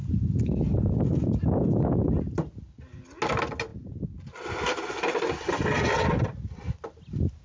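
Wooden ramp being shifted and turned around on a concrete driveway: rough rumbling and knocking, then a harsh scrape from about five to six and a half seconds in.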